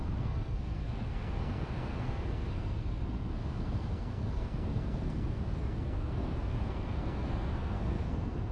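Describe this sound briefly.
Wind buffeting the microphone over a steady rumble of road noise from a moving vehicle.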